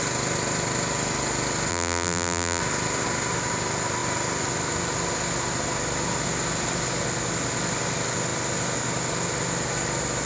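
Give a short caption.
A motor running steadily, a constant hum with several fixed pitches and an even hiss over it.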